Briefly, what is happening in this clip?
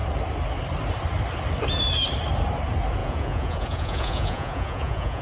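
Small wild birds chirping faintly, in about six short runs of quick, high repeated notes.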